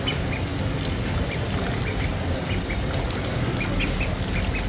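Ducklings peeping in short, repeated high peeps, a few a second, while they feed, with faint clicking of their bills in the bowl and spoon.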